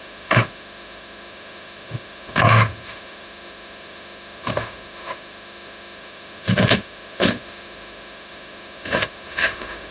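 A large kitchen knife chopping raw chicken into pieces on a thick wooden chopping board: about eight irregular knocks and thuds with short gaps between them. The heaviest chop comes a little past two seconds in and another strong one near the middle.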